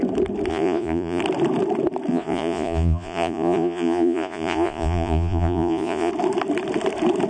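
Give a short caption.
Underwater sound picked up through an action camera's waterproof housing on a snorkel swim: a steady muffled water rush with fine crackle and irregular low thumps.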